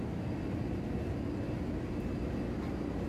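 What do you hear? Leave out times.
Taipei Metro door-closing warning.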